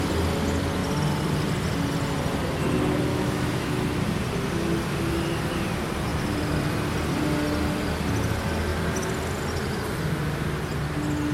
Tainan Fire Department 台南市消防局 - Swallows singing 燕子鳴叫聲
In the afternoon, swallows are singing around the Tainan Fire Department.
Tainan City, Taiwan